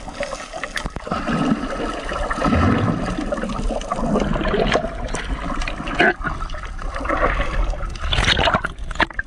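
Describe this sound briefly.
Underwater sound picked up through a submerged camera: a steady rush and gurgle of water and bubbles.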